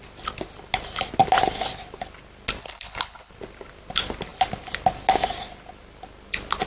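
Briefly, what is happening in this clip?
A metal spoon scraping and knocking inside a nearly empty plastic pudding cup, in short irregular bouts of sharp clicks and scrapes.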